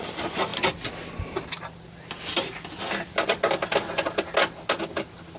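Light clicks and rustles of hands handling a plastic-covered wiring harness and small fasteners in a truck's engine bay, quiet at first, then a quick run of sharper clicks about three to five seconds in.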